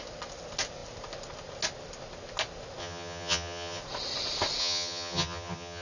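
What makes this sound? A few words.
clicks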